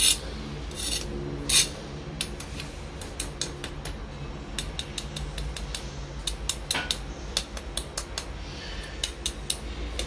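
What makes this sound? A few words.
knife scraping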